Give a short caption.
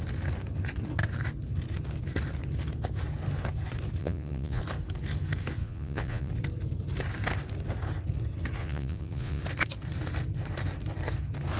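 Dry, gritty charcoal lumps and powder being crushed and crumbled by hand, giving a continuous irregular crunching and crackling with grains trickling down. The crunching comes in denser spells, over a steady low hum.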